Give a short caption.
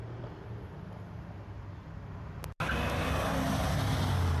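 Cars with loud exhausts accelerating past one at a time, in a few short cuts; each pass swells and fades as the engine note bends.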